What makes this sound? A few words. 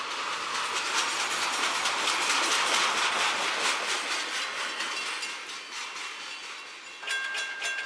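freight train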